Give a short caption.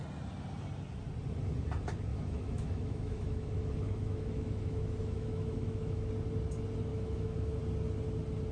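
Diesel city bus running.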